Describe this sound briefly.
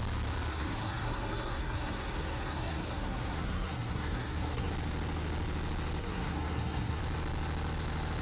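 Semi truck's diesel engine running steadily under way, heard from inside the cab, with a thin high whine that slowly falls in pitch.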